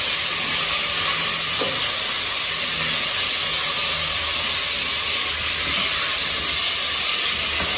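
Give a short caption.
Chunks of venison sizzling steadily in hot oil in a stainless steel pot as they are stirred. The pot is on a very hot ring and the meat is starting to burn.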